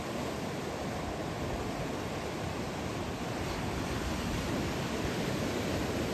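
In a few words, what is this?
ocean waves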